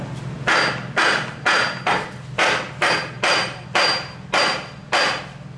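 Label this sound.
hammer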